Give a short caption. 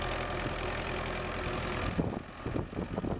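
Massey Ferguson 180 tractor's four-cylinder diesel engine running steadily and loud.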